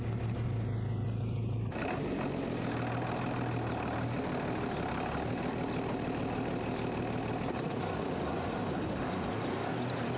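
1972 Bedford bus engine running while the bus is reversed into a shed. It is a steady low note up close for about two seconds, then changes abruptly to a rougher, noisier engine sound.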